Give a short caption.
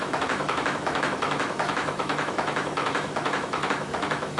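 Fingers tapping and clicking rapidly and irregularly on a Giulietti chromatic button accordion's buttons and body, imitating falling rain, gradually getting quieter.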